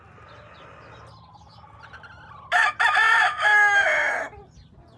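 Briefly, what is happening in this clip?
Gamefowl roosters crowing.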